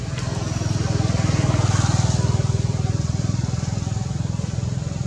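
A motorcycle engine running as it passes by, growing louder to about two seconds in and then slowly fading.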